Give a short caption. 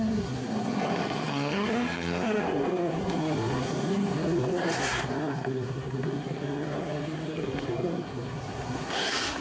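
A procession of sports cars pulling away one after another, among them a Chevrolet Corvette, a Ford Mustang and a Lamborghini Gallardo, their engines revving and accelerating past.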